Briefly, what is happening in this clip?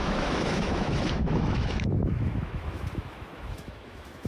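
Surf washing onto a sandy beach, with wind on the microphone.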